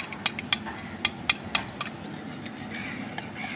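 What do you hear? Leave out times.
Wire whisk beating eggs and milk in a ceramic bowl.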